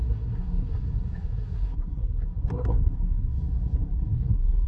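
Steady low rumble of a Hyundai Exter's 1.2-litre Kappa engine and tyres on the road while driving, heard from inside the car. A brief faint chirp comes a little past halfway.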